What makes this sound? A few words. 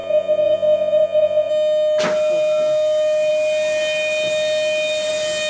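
tone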